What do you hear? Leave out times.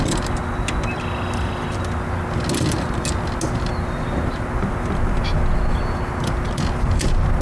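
Metal clinks and rattles of a TV antenna's mounting bracket being fitted onto the antenna boom, its clamps and wing nuts handled. The clicks are scattered.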